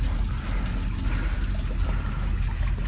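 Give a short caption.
Water trickling and dribbling steadily, over a low rumble, with a steady thin high-pitched whine throughout.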